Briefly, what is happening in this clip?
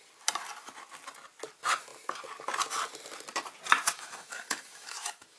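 Kitchen knife blade cutting and prying around the rim of a tin of sprats whose ring-pull has torn off: metal scraping and grating on metal in irregular strokes, with sharp clicks.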